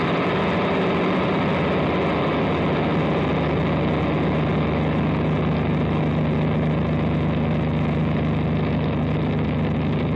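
Electric guitar with a dual-rail humbucker played through a Haggtronix Grassman Fuzz pedal into a Fender Hot Rod Deluxe tube amp's dirty channel: a dense, heavily fuzzed tone held steadily. One low note comes through more strongly in the second half, and the level eases slightly near the end.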